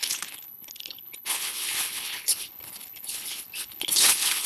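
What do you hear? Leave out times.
Sandwich wrapper being crumpled and handled.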